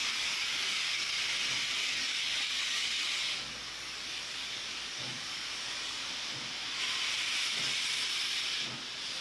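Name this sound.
steam locomotive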